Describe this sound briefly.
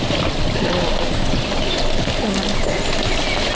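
Mountain bikes being ridden and pushed through mud and over roots, close by: a continuous jumble of tyre, drivetrain and footstep noise with many small clicks and ticks.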